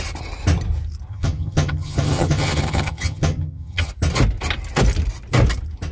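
Irregular clicks, knocks and rubbing: handling noise as things inside a car cabin are touched and moved. The sharpest knock comes near the end.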